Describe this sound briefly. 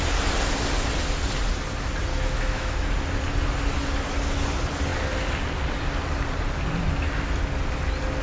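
A steady rushing noise with a deep rumble and a faint held low tone underneath, starting suddenly.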